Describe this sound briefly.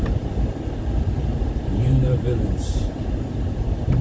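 Inside a car driving slowly on a rough dirt road: a steady low rumble of engine and tyres.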